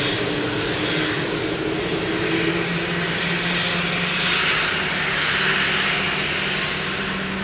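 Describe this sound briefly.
Jet airliner engines running, a steady hum with swells of hiss.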